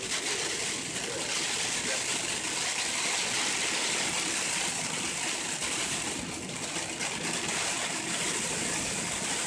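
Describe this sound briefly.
Heavy rain mixed with sleet and slush hitting the windshield and roof of a vehicle at highway speed, heard inside the cab as a loud, steady hiss, along with tyre and road noise.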